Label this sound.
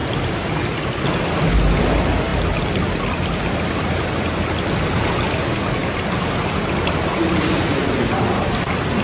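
pool water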